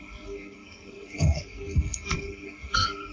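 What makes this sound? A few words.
computer keyboard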